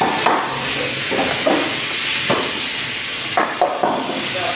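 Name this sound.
clamp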